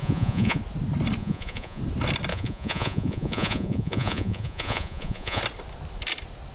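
Irregular clicks, clunks and rattles from a 1998 Kawasaki KX125 dirt bike being handled by hand, with its engine not running, over a low uneven rumble.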